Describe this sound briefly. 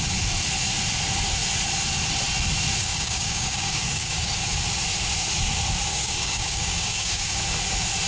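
Boeing 737-700's CFM56-7B turbofan engines running at ground idle, a steady whine and hiss over a low rumble that does not change.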